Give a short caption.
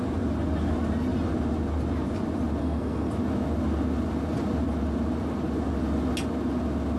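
Let L-410 Turbolet's turboprop engines and propellers heard from inside the cabin, a steady low drone as the plane taxis along the runway after landing.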